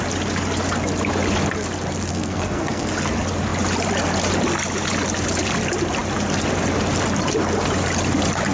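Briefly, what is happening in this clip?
Harbour water lapping and trickling against a concrete seawall, with a steady low hum and a few faint scattered clicks.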